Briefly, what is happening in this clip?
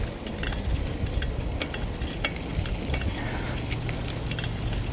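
Vintage bicycle ridden along a trail, rattling and clicking over a steady low rumble.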